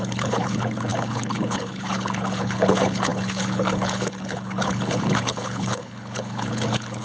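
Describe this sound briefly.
Water splashing and trickling past a sled-mounted camera towed just above the surface of calm water, with a steady low hum underneath.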